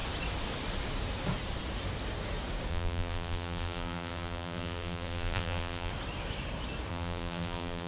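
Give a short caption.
Outdoor field ambience: a steady low rumble and hiss.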